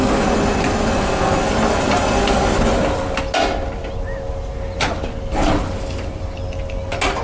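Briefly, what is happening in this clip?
Home-built electric lawn tractor driving over a rutted yard: a steady electric motor hum with several sharp clunks from the loose body and hood as it jolts over bumps.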